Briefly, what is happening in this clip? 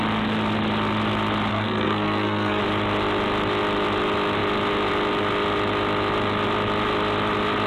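Engine of a road vehicle cruising at steady speed on an open road: a loud, continuous drone that holds a nearly constant pitch, over a steady rush of noise.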